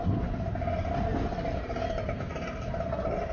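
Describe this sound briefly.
A car engine running steadily with a deep, low rumble and a steady mid-pitched hum over it.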